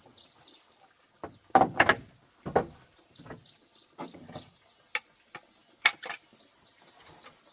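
Irregular wooden knocks and thuds from work on a plank floor, the loudest pair about one and a half seconds in, then lighter taps. Small birds chirp high and short in between.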